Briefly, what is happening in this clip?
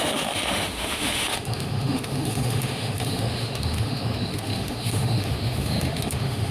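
Rice husk rustling loudly as it is poured from a sack and shoved into a husk-fired furnace.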